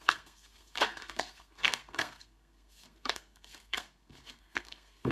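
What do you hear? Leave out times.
A deck of tarot cards being shuffled by hand: quick, irregular papery flicks and crackles.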